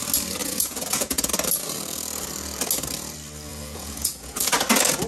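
Two Beyblade X spinning tops, RhinoHorn 3-80 Spike and Leon Claw, whirring in a plastic stadium. Sharp clacks sound each time they collide, bunched together near the end.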